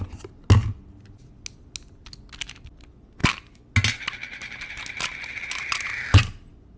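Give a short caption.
Fingernails tapping and clicking on a small cardboard lipstick box as it is handled and opened, with crackling of the packaging.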